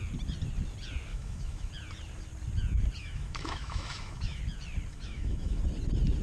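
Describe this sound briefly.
A chorus of birds giving many short, falling chirps over wind rumbling on the microphone.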